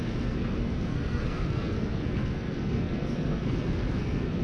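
Steady rushing of a fast, muddy river's whitewater rapids, mixed with wind buffeting the microphone.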